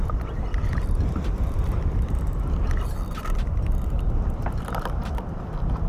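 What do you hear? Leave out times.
Wind rumbling heavily on the microphone, with a few sharp clicks and knocks from a spinning reel being cranked.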